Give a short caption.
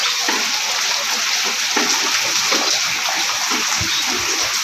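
Very heavy monsoon rain pouring steadily, an even hiss with many short, scattered louder splashes from drops striking close by.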